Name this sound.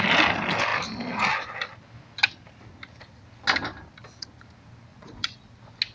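skateboard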